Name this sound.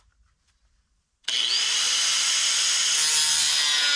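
angle grinder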